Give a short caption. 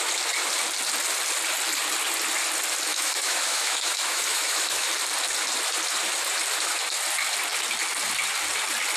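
Heavy rain falling steadily, an even hiss with scattered ticks of drops.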